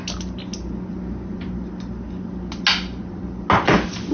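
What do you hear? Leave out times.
Cookware being handled at a stove.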